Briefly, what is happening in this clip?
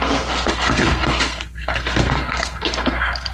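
Plastic anti-static bubble-wrap bag rustling and crinkling as a laptop keyboard is slid out of it, with scattered clicks and knocks.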